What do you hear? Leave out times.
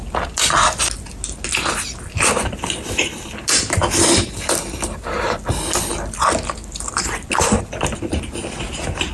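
Close-miked chewing and biting of gravy-coated chicken lollipops and rice: a dense run of irregular wet mouth clicks and smacks, with a few louder bites.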